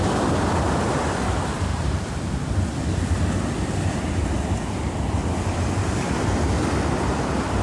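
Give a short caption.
Small ocean waves breaking and washing up a sandy beach.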